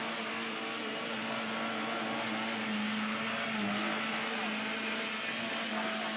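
Maruti Suzuki Wagon R hatchback's engine held at high, steady revs as the small car is driven in low gear through deep mud, a constant whine over a rough hiss, with the revs starting to drop right at the end.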